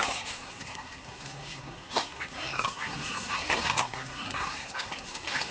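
French bulldogs growling and grunting in play as they run, over irregular crunching of footsteps on wood-chip mulch.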